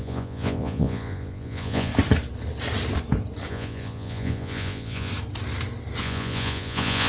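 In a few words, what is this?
sponge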